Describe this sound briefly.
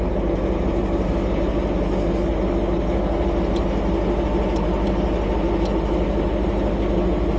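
Alvis Saladin armoured car's Rolls-Royce B80 straight-eight petrol engine idling steadily, heard from inside the hull, its pitch creeping up slowly.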